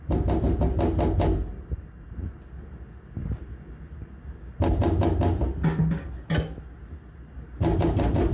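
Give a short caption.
Rubber spatula knocking and scraping thick cream out of a measuring cup into a pot: three bursts of quick rapping taps with pauses between.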